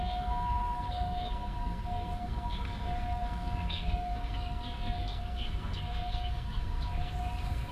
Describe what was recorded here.
Under the tree, Birds sound, The sound of the ambulance, Playing baseball, Here was the home area of soldiers from China, Binaural recordings, Sony PCM D100+ Soundman OKM II